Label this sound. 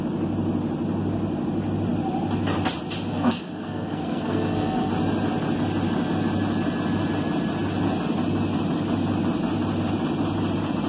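washer-dryer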